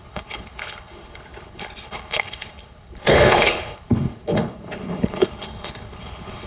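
Trunk lid of a 1999–2004 Mustang Cobra: one sharp clunk just under three and a half seconds in, then two lighter knocks, among faint handling clicks.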